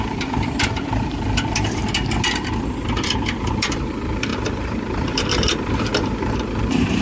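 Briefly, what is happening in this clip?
Tracked corn combine harvester's engine running steadily as the machine crawls along on its rubber tracks.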